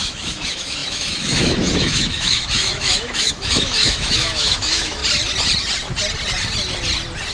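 Footsteps on a packed dirt road at a steady walking pace, about two steps a second, with wind rumbling on the microphone that swells briefly about one and a half seconds in. Wavering squeals and squawks sound over the top.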